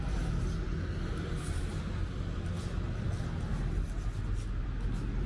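Road traffic on a city street: a steady low rumble of car engines and tyres passing. Near the end one vehicle's engine begins to pull away, its pitch rising.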